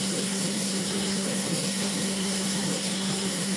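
Steady hum of a running CNC router setup: a constant low drone with an even hiss over it, unchanging throughout.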